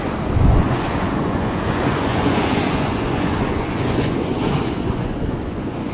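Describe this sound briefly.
Sea surf washing against a rocky shore.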